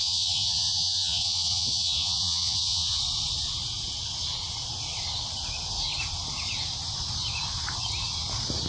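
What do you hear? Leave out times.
Summer insect chorus.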